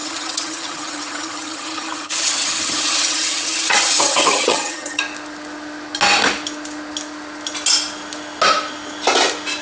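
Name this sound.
frying food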